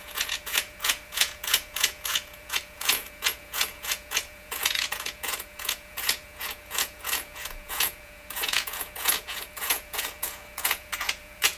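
Quarters clicking against each other and tapping down onto a wooden tabletop as they are slid off a stack one at a time and laid out in rows, several clicks a second.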